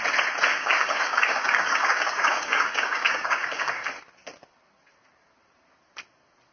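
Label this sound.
applause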